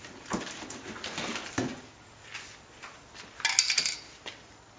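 Handling noises as an aerosol spray-paint can is picked up and brought forward, with a brief burst of sharp metallic clinks about three and a half seconds in.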